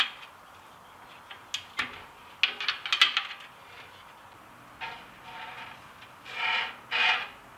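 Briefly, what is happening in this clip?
Bicycle wheel being trued in a truing stand: scattered sharp metallic clicks from handling the wheel and spoke wrench, with a few short scraping rubs as the spun wheel brushes the stand's gauge.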